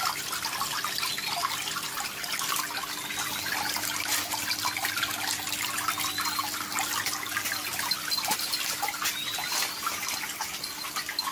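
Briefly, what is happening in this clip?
Water trickling and dripping.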